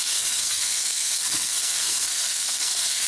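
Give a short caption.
Pieces of boiled oxtail and beef sizzling in hot oil with fried onion, garlic and tomato paste, being stirred in the pot with a plastic spoon: a steady, dense hiss with scattered small crackles.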